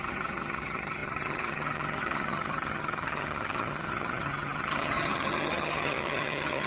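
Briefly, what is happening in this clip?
Farmtrac 6055 PowerMaxx tractor's diesel engine running steadily.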